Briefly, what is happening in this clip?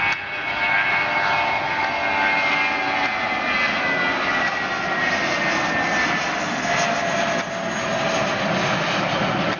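Airliner engines running loud as the aircraft passes, with a steady rush and a whining tone that falls slowly in pitch.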